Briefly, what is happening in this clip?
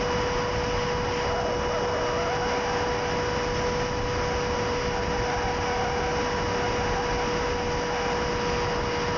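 Electric motor and propeller of an 8S Juggernaut FPV flying wing in flight, heard from the onboard camera: a steady high whine over heavy wind rush.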